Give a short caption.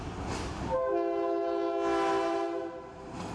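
Diesel locomotives passing close by, sounding their air horns in a series of blasts, with engine and wheel rumble from the passing train in between.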